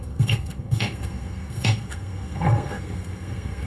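Kitchen knife chopping red onion on a wooden cutting board: a few sharp knocks about half a second apart in the first two seconds, the last the loudest, followed by a softer sound.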